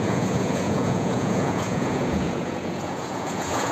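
A backhoe loader's diesel engine running under load while its arm pushes down and crumples corrugated metal sheeting, with a continuous rumbling clatter and scraping of metal.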